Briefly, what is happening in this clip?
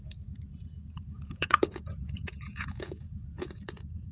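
Chewing a coffee candy.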